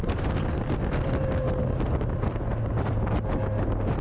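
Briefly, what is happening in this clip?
Turbocharged 1999 Mazda Miata's 1.8-litre four-cylinder engine under hard driving on track, its note rising and falling with the revs. Heavy wind noise from the open cockpit runs throughout.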